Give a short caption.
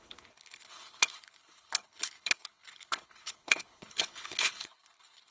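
Hatchet chopping into a wooden pole.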